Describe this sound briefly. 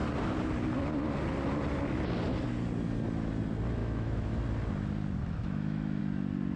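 Off-road motorcycle engine running under way.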